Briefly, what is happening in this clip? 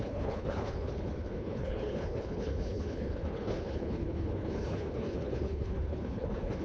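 Freight train of covered hopper wagons rolling past at steady speed: a continuous rumble of wheels on rail with a run of clicks as the wagon wheels pass over the rail joints.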